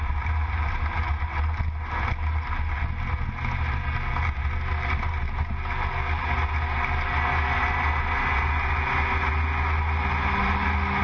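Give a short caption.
Gilera Runner 180 scooter engine running steadily while riding at a constant speed, with wind buffeting the microphone.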